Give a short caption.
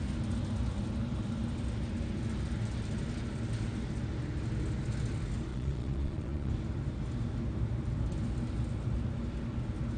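Steady low drone of a car ferry's engines while under way, heard from the open car deck, with a few steady hum tones in it.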